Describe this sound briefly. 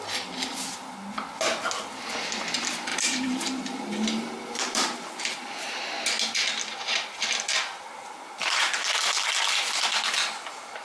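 Small metal clicks and taps of nuts and washers being fitted onto steel rods and turned by hand against the acrylic frame plate of a DIY Prusa i3 3D printer kit, with brief rustles of the foam sheet beneath.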